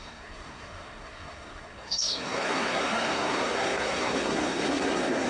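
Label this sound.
river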